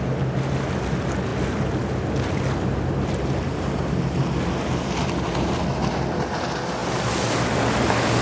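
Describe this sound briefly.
Sea Ray cruiser underway: a steady low engine drone under the rush of wind on the microphone and water along the hull.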